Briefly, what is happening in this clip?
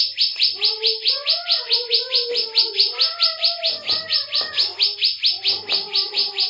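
Caged prinia (prenjak) giving its 'klik' call.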